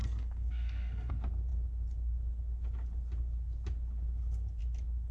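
Steady low rumble in the background, with scattered light clicks and a brief rustle as wires and multimeter test leads are handled.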